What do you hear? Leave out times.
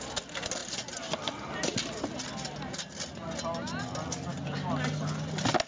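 Sword blows in SCA heavy combat: taped rattan swords striking wooden shields and steel helms. There are several sharp knocks.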